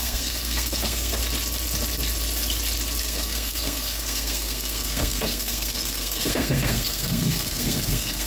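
Apples sautéing in a skillet, a steady sizzle. A low hum stops about five seconds in, and a few knocks and bumps follow near the end.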